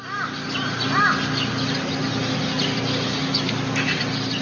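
Birds calling and chirping over a steady low hum, as in a tropical forest. Short arching calls come about a quarter second in, and a louder one comes a little over a second in.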